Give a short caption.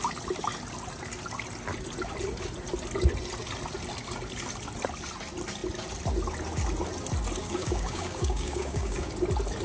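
Water trickling and splashing down inside PVC hydroponic grow towers, circulated by a submersible pump, with small drips.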